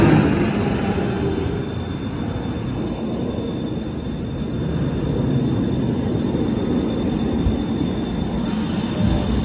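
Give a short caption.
Top Thrill 2 launched roller coaster train running on its track.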